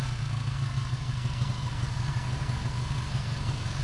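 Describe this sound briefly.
1983 Honda Magna V65's 1100 cc V4 engine idling on new carburetor boots.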